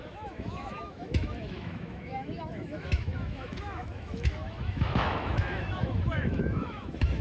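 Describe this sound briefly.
Black-powder guns firing blanks: scattered, irregular musket shots with occasional heavier reports.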